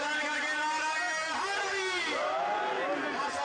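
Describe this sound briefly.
A man speaking continuously, the match commentary, with other voices overlapping at times.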